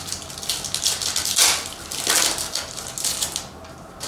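Plastic wrapper of a Topps baseball card pack being torn open and crinkled by hand: an irregular run of crackles and rustles, the loudest about one and a half seconds in.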